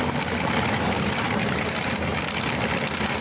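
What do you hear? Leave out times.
Rail dragster's engine idling steadily, without revving up.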